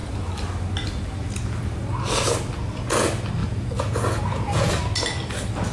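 Close-up eating sounds: hủ tiếu rice noodles slurped and chewed, with a few light clicks of a spoon and chopsticks.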